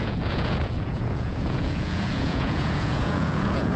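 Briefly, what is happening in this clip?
Motocross bike engine revving hard, the pitch rising and falling through the gears, with wind buffeting the microphone.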